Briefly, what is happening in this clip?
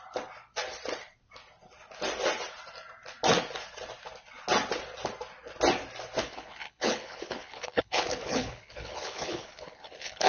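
Dry corn husks rustling and crackling in short, irregular bursts as hands slit them and press them against a paper cone.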